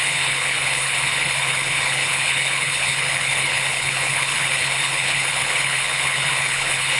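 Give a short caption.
Helicopter in cruising flight: steady, loud engine and rotor noise with a constant low hum, picked up by a camera mounted on the outside of the fuselage.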